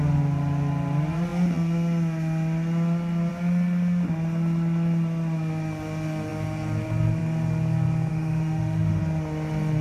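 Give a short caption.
Two chainsaws running together at different pitches, cutting into the trunk of a large felled mango tree.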